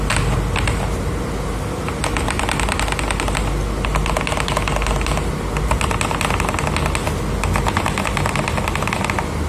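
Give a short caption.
Typing on a Tester68 mechanical keyboard fitted with retooled Cherry MX Black linear switches lubed with Krytox 205g0, lubed stabilizers and XDA keycaps: runs of quick keystrokes.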